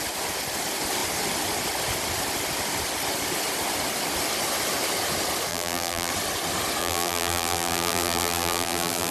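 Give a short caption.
Shallow river water rushing over rocks in whitewater rapids: a steady, unbroken rush.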